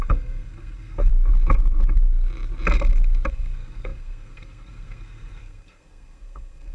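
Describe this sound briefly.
Kawasaki ZX-14R's 1441 cc inline-four running at a standstill, a low rumble through the camera housing with scattered knocks and clicks.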